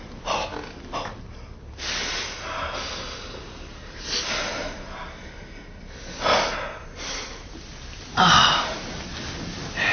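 A person breathing heavily, with about seven loud, breathy exhalations or gasps spaced irregularly a second or two apart.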